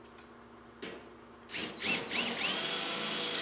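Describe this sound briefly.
DeWalt 20V cordless drill boring holes in car-body sheet steel for plug welds.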